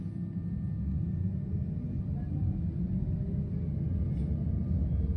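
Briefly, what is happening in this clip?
Cabin sound of a ČKD KT8D5R.N2P articulated tram gathering speed: a low rolling rumble that grows steadily louder, with a faint whine from the traction drive gliding up in pitch as it accelerates.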